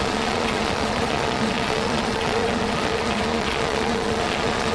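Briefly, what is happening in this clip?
Cabin noise inside a 1988 Ikarus 280.03 articulated bus, its Rába-MAN six-cylinder diesel running steadily, with a constant whine over the engine and road noise.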